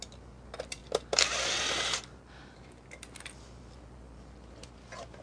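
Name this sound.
cordless drill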